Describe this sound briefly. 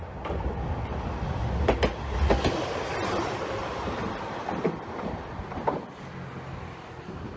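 Hankai Tramway streetcar running past on the track.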